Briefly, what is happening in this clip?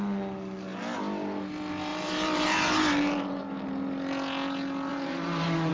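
Alfa Romeo GTV6 racing car's V6 engine at speed, passing by several times.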